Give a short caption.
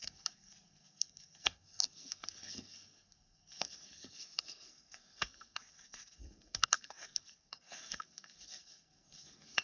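Carving knife slicing into a basswood block, a long run of short, crisp cuts at an irregular pace as chips come off the sides.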